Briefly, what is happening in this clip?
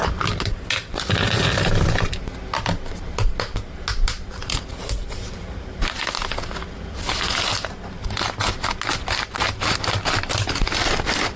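Foil pet-treat bags cut with scissors and crinkled, with many quick irregular clicks as small dry treat sticks are poured and rattle into a plastic container.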